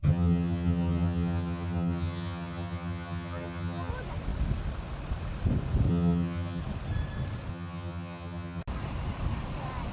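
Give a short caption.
Steady low rumble of road traffic.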